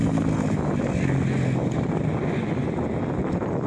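Small kids' dirt bike engine running, its pitch easing down slightly and fading out after about two and a half seconds, with wind buffeting the microphone throughout.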